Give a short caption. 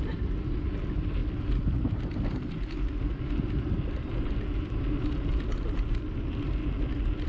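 Steady rumble of wind on the microphone and tyre noise from a moving bicycle.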